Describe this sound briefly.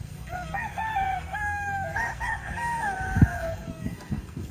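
Gamefowl roosters crowing.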